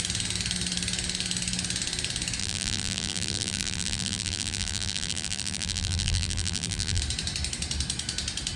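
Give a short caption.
Meijun bicycle wheel's freehub pawls clicking rapidly in a continuous buzz as the wheel spins.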